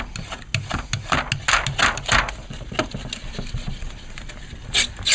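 Razor-blade scraper pushed in quick, short strokes across wet car window glass, scraping off tint adhesive softened by a remover chemical. Two longer scrapes come near the end.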